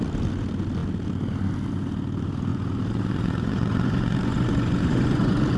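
A 2009 Harley-Davidson Dyna Fat Bob's Twin Cam V-twin, breathing through Vance & Hines Short Shots exhaust, running steadily at road speed as the bike is ridden. It grows gradually louder over the last few seconds.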